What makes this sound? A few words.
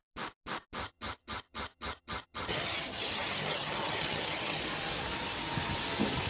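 pressure washer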